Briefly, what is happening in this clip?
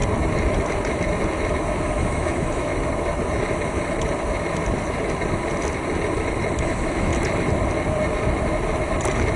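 Steady wind and rolling noise from a bicycle riding along a paved path, with a few sharp clicks and knocks from the bike.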